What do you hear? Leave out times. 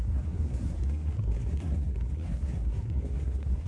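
Tatra T3SUCS tram running along the track, heard from inside the passenger car.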